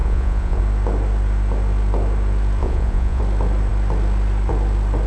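Steady low electrical hum, with short strokes of writing on the board coming several a second as words are written out.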